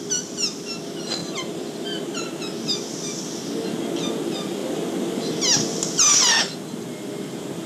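An infant making a string of short, high, falling squeaks, then a louder squeal about five and a half seconds in. It plays back from an old cassette tape, with a steady tape hum and hiss underneath.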